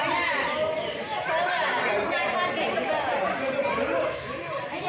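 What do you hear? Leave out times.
Many people talking at once: the overlapping chatter of a group, with no single voice standing out.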